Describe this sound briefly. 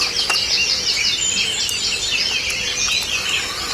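Many songbirds singing at once in a dawn chorus, with short chirps and repeated fast trills overlapping throughout.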